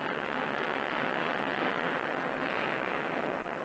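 Steady rushing noise of work in an aircraft hangar, without a clear pitch or beat, dropping off shortly before the end.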